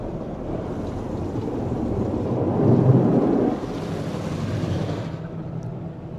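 High-pressure spray from a touchless PDQ LaserWash 360 car wash beating on a Dodge Grand Caravan's roof and windows during the polish stage, heard inside the van's cabin as a rain-like rush. It is loudest about three seconds in and eases off near the end.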